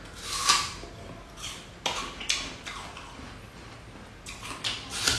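A person chewing a crisp apple: a series of short, irregular crunches.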